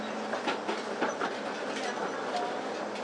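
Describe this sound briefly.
Tram rolling along ballasted track: a steady running rumble with frequent irregular clicks from the wheels on the rails.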